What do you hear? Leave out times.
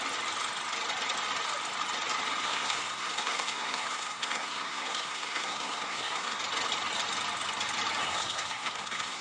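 Wood lathe running with a chisel cutting into a spinning wooden spindle: a steady, dense, fast rattling scrape that carries on without a break.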